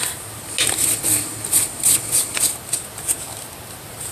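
A sharp click about a second in, then faint scattered clicks and rustles: a small plastic acrylic paint bottle being picked up and handled on a work table.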